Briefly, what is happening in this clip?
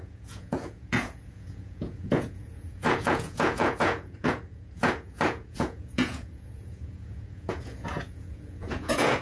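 Kitchen knife chopping tomatoes and green onions on a wooden cutting board: sharp knocks, sometimes in fast runs, with pauses between.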